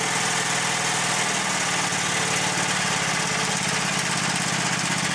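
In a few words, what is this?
lawn tractor engine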